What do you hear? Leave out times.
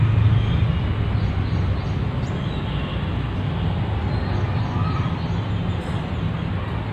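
Outdoor ambient noise.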